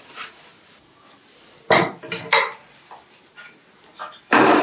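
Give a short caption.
A wooden drop-leaf desk wing being handled and swung up.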